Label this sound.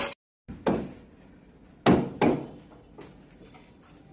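wood knocking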